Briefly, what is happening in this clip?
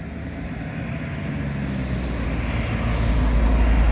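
A vehicle passing by.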